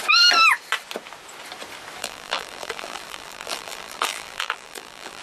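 Chef's knife chopping dried strawberries on a plastic cutting board: irregular sharp knocks of the blade against the board. Near the start there is a short high-pitched squeal that rises and falls, louder than the chopping.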